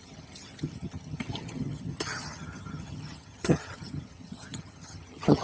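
Rustling and footsteps through grass, with two sharp thumps about two seconds apart, the second near the end.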